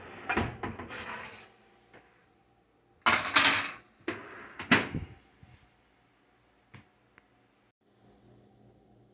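Electric range oven door pulled open with a rattling scrape, then loud metal clanks about three and four and a half seconds in as the metal baking pan is taken out and set down on the stovetop's coil burners.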